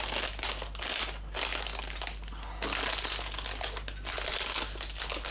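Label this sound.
sweet wrapper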